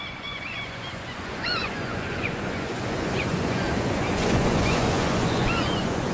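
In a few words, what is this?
surf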